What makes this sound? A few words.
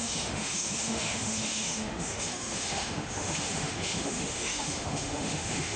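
passenger train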